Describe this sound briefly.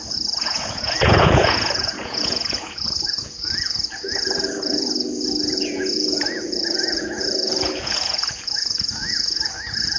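Night chorus of frogs and insects.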